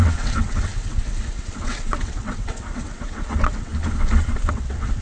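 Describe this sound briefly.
Mountain bike descending a rough dirt trail: tyres rolling over packed dirt and loose stones, with the bike rattling and knocking over bumps, under a steady wind rumble on the microphone.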